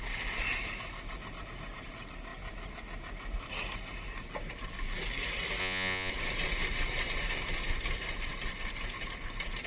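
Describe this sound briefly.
Crawfish traps being handled at the side of a skiff in floating water hyacinth.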